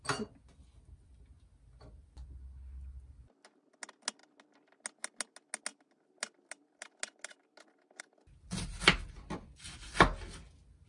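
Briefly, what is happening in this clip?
Kitchen knife on a wooden cutting board chopping garlic and onion: scattered sharp knocks of the blade striking the board.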